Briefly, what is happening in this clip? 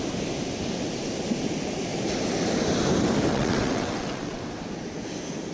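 Surf breaking and washing up a beach.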